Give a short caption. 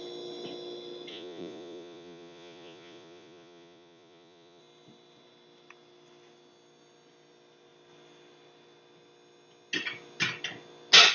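Metal pans knocking and clanking, a few sharp strikes and one loud one, as a saucepan is taken out.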